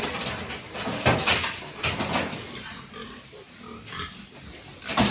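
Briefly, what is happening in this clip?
Piglets squealing and grunting in repeated harsh bursts as they are caught and handled in a pen.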